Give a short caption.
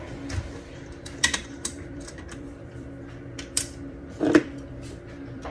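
Scattered light metal clicks and taps of a hex key and mount screws as a scope mount is tightened onto a rifle's top rail.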